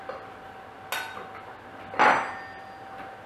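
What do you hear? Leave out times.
Metal round pastry cutters and metal patty tins knocking and clinking on the worktop as pastry lids are cut and laid on the pies.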